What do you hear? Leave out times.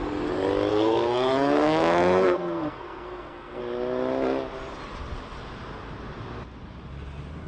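Tuned cars pulling away hard one after another, each engine note climbing steeply in pitch under full throttle. There are about four loud runs, one of them breaking off sharply at a gear change, with quieter traffic noise between.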